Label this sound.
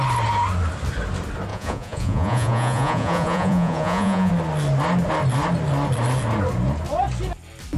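race car engine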